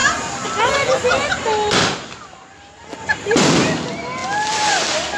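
Two fireworks bursts, sharp bangs about one and a half seconds in and again about three seconds in, the second one louder and longer.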